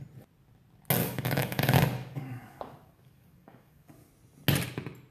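Plastic straps of a Toggler toggle-bolt anchor rasping for about a second as the collar is zipped down them against the drywall, then a short sharp snap near the end as the straps are broken off.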